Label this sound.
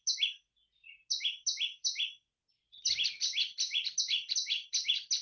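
prinia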